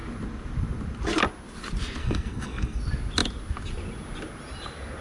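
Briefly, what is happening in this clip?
Scattered light clicks and knocks from hands moving wiring and connectors, with a steady low rumble underneath.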